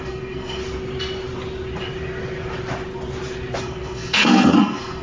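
Metal cookware handled on a kitchen counter: a short rattling clatter about four seconds in, over a steady electrical hum.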